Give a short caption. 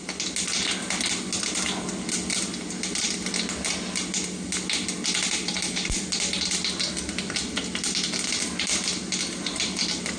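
Mustard seeds popping and crackling in hot coconut oil in an iron kadai, tempered with fennel seeds and dried red chillies.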